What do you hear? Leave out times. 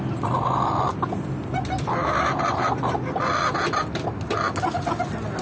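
A small flock of chickens, hens and roosters, clucking on and off throughout, with a few louder calls standing out.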